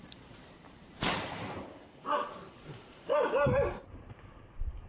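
A single gunshot, a sharp crack with a short decaying tail about a second in. It is followed by animal cries, a short one about a second later and a longer wavering one soon after.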